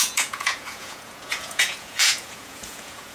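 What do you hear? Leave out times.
Several sharp mechanical clicks from handling and readying a pump pellet pistol.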